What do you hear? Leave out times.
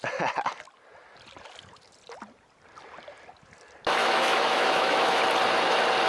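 Water trickling softly.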